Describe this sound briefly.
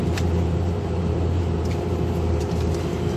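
Steady low hum of a convenience store's open refrigerated display cases and ventilation.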